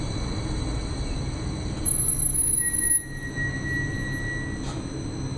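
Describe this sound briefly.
Newark Light Rail Kinki Sharyo light rail car rolling slowly into the platform and braking to a stop, with a steady low rumble of wheels and running gear.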